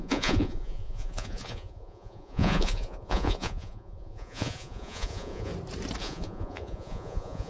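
Several knocks and clunks of things being handled, the loudest about two and a half and three and a half seconds in, with fainter clicks between them.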